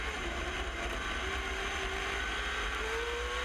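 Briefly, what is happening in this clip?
Winged dirt-track sprint car's methanol-burning V8 heard onboard at racing speed.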